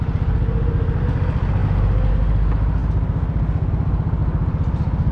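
Honda Innova 125's single-cylinder four-stroke engine running at low revs, with an even low beat of firing pulses from about halfway through, as when the bike rolls slowly or waits in traffic.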